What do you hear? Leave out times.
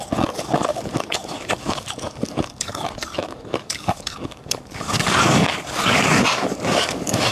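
Freezer frost being bitten and chewed.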